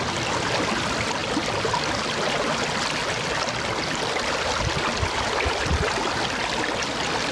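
Shallow creek water running steadily over stones and pebbles.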